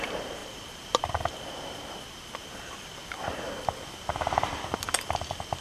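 Footsteps and shuffling on river cobbles with scattered sharp clicks, turning into a quick run of clicks and rattles from about three and a half seconds in.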